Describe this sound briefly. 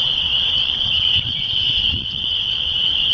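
Dense chorus of spring peepers, countless high peeps merging into one continuous shrill band, over a steady low rumble.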